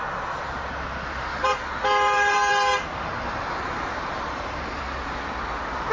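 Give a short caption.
Car horns honking from passing cars: a short toot.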